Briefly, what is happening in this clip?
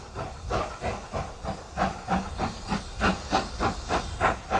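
Steam locomotive working hard as it approaches.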